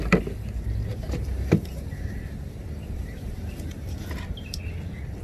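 A low steady rumble, like distant traffic, with a couple of sharp clicks about half a second and just under one and a half seconds in, and faint rustling from people working in tall grass.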